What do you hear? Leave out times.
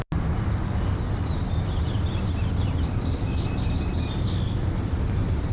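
Birds chirping in scattered bursts of short high notes over a steady low outdoor hum.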